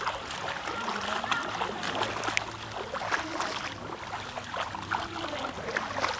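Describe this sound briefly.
Footsteps splashing and sloshing through shallow floodwater over grass, an irregular run of wet steps.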